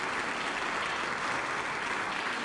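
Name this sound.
applause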